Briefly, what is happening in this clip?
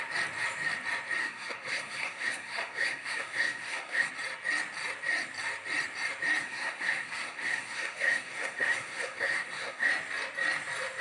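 Flat file scraping back and forth across the edge of a mild steel strip clamped in a bench vise, in steady repeated strokes. The filing shapes the hacksawn edge into a groove for a butt weld.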